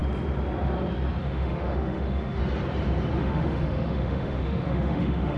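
EMD diesel locomotive's engine running with a steady low drone as the locomotive moves slowly along the track hauling cars.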